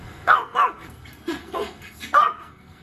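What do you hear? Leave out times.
A dog barking.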